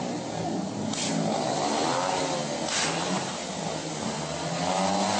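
Several 500 cc single-cylinder speedway bike engines revving at the start gate, their pitch rising and falling as the throttles are blipped. Two sharp cracks cut through, about one and three seconds in.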